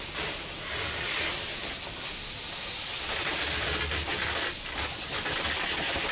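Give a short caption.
Granulated sugar pouring from a sack into a plastic drum.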